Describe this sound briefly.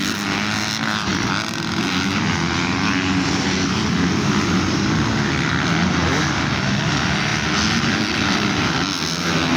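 Several motocross bikes' engines revving up and down, their pitch rising and falling over and over as the riders accelerate, shift and back off.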